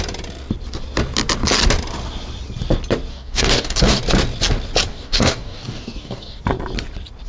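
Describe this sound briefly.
Chef's knife chopping a Hokkaido pumpkin into chunks on a wooden cutting board: repeated sharp knocks of the blade striking the board, in irregular clusters.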